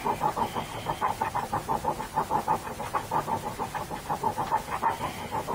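Tascam Model 32 record head rubbed back and forth on wet 22,000-grit lapping paper, a fast, even rhythm of short rubbing strokes, about six a second. This is the final polishing stage of relapping a worn tape head.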